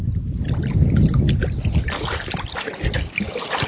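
Small lake waves lapping and splashing against shoreline rocks, with many small irregular splashes over a low rumble.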